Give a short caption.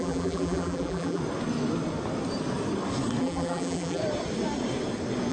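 Steady crowd noise of a busy exhibition hall: many voices blended into a constant rumble, with no single event standing out.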